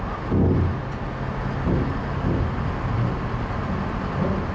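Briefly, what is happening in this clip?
Heavy diesel truck engines running steadily.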